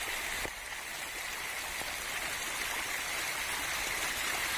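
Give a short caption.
Dense, continuous splashing and churning of water from a mass of hybrid magur catfish thrashing at the pond surface while feeding on pellet feed, heard as a steady rushing of water.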